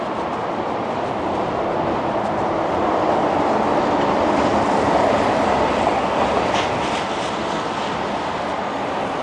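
City street traffic noise, with a passing vehicle swelling up and fading away around the middle.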